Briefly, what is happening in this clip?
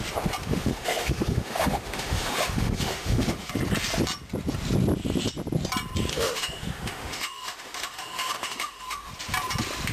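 Chain-link kennel fence and metal gate rattling and clinking as excited dogs jump up against the wire.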